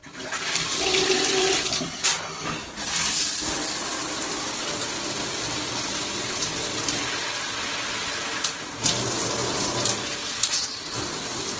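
HOPOPRO six-function handheld shower head spraying water onto the tiles, a steady rushing hiss that comes on about half a second in. A few brief clicks stand out over it.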